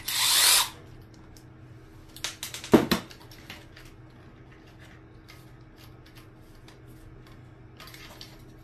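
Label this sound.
electric screwdriver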